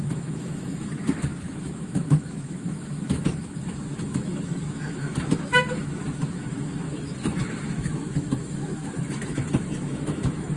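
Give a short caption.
Miniature railway train running, heard from on board.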